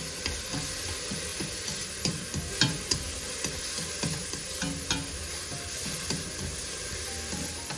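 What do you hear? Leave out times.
Chopped ginger, lemongrass and chili sizzling as they fry in butter in a stainless steel pot, with wooden chopsticks ticking against the pot as they stir.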